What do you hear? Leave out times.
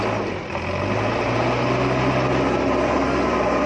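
Steady engine-like running sound with a constant low hum, as of a small construction machine, dipping briefly and picking up again several times.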